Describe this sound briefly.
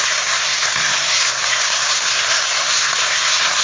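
Tofu cubes frying in hot oil in a pan.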